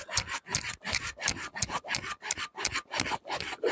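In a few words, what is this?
hand saw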